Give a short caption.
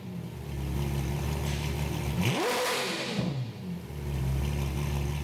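Ferrari F12 Berlinetta's 6.3-litre V12 through an Fi Exhaust catless system with an X-pipe and valved mufflers, revved while standing.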